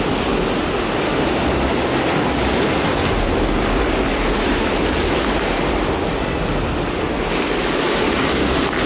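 Waves and surf washing steadily, with wind on the microphone.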